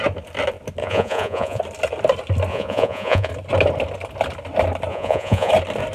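Cardboard and plastic toy packaging rustling and crinkling as it is pulled apart by hand, a dense run of small crackles and scrapes.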